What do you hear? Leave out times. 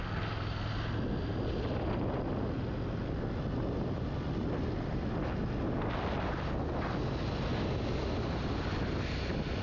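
Motorcycle riding along at road speed.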